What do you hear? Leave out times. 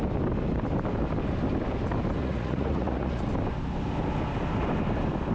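Off-road vehicle engine running as it drives along a dirt trail, mixed with wind buffeting the microphone.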